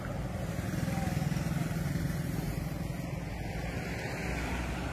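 Motorcycle engine running close by, with a car passing on the road. The sound swells about a second in and then eases.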